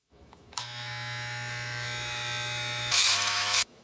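Electric hair clippers click on and run with a steady buzz. Near the end they get louder and rougher for under a second as they cut into hair, then stop abruptly.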